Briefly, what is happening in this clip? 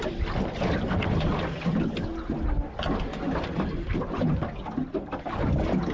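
Wind gusting on the microphone and water slapping a small boat's hull at sea, with scattered irregular knocks and clicks.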